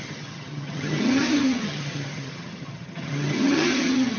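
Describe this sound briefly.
2018 Yamaha MT-25's 249 cc parallel-twin engine, breathing through an aftermarket WRS carbon muffler, idling and blipped over and over: about a dozen short throttle revs that rise and fall quickly.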